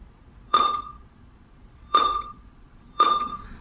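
Three short key-press beeps from the surge tester's front-panel keypad, each a click with a brief ringing tone, about a second apart.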